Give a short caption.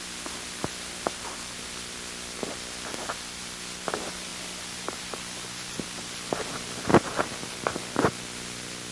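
Steady electrical hum with irregular clicks and crackles.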